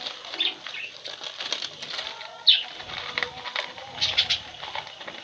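Fischer's and masked lovebirds giving short, high chirping calls, the loudest a sharp chirp about halfway through, with brief wing flutters and the rustle of dry corn husks they are pulling at for nest material.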